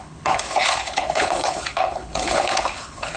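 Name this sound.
plastic toy handling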